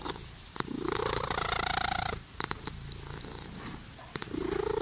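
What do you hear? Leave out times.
Domestic cat purring loudly while being stroked.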